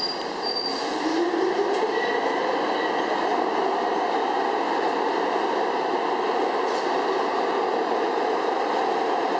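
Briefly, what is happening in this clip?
R62 subway train standing at the platform.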